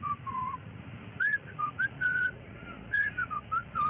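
A person whistling a short tune of clear single notes, some held and some sliding up or down in pitch.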